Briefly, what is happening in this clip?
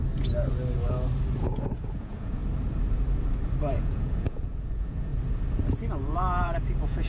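Ford F-250 pickup driving, heard from inside the cab: a steady low engine and road rumble.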